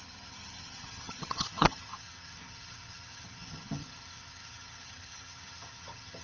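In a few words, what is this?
knocks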